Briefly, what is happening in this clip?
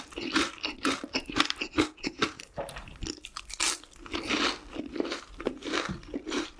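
Close-miked eating sounds: crisp crunching bites of deep-fried battered shrimp and wet chewing of spicy stir-fried webfoot octopus and rice, dense and continuous.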